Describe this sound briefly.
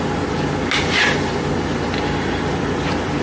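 Spoon scraping cooked penne out of a stainless steel pot into a metal baking pan: a handful of short scrapes and clinks of metal on metal, over a steady low hum.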